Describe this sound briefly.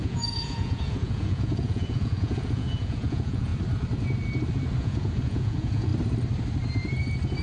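Motorcycle engine running as it creeps along in slow traffic: a steady low rumble, its note wavering up and down with the throttle, with short high chirps now and then.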